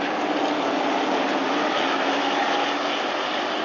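Super Pro race trucks' engines running hard at speed, several at once, a steady drone whose pitch shifts slightly as they go by.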